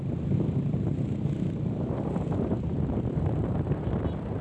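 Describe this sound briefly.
Steady rush of wind buffeting a phone microphone on a moving motorcycle, mixed with the engine and road noise.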